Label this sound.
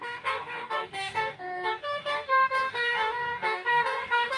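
bus horn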